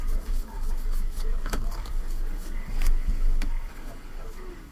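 Trading cards being flicked through by hand: soft slides of card stock on card stock with a few sharp flicks, over a low steady hum.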